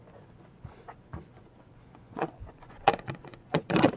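Hard plastic air filter box cover knocking and clattering against the housing as it is fitted and pressed into place, a few light clicks at first and then a run of sharp knocks in the second half.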